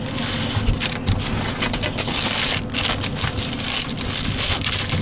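Rustling and crinkling of a paper chart and cross-stitch canvas being lifted and handled, with scattered small ticks.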